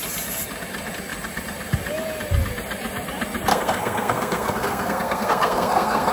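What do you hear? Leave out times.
5-inch gauge live-steam model of a Highland Railway Loch Class 4-4-0 hissing steam as it pulls away and runs along the track.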